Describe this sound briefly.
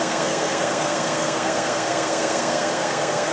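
Steady rush of water sprayed from a hose across the deck of a vibrating UHF gold concentrator table, over a steady machine hum, as the last fine gold is washed across into the concentrate trough.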